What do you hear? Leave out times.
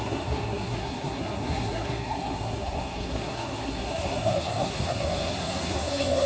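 Sotetsu electric commuter train running along the platform over rail rumble. Its motor whine falls steadily in pitch as the train slows.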